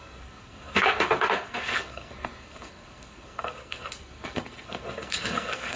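Cardboard shipping box being handled and opened: scraping and rustling of cardboard and paper, with a dense burst about a second in and smaller scattered rustles and knocks later.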